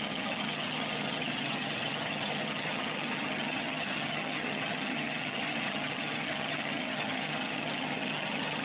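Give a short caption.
Kubota U25-3 mini excavator's diesel engine running steadily as the machine digs and swings sand.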